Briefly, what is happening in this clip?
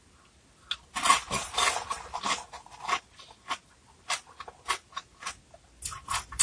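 Close-miked crunching of a Doritos tortilla chip coated in Rotel cheese dip being chewed: scattered crisp cracks.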